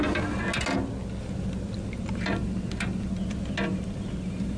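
A few scattered light clicks and knocks from handling on an aluminium fishing boat, over a steady low hum.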